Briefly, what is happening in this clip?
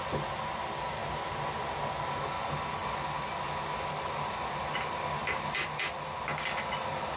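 Machine drill spindle running steadily with a high whine as a small drill bit cuts into 303 stainless steel.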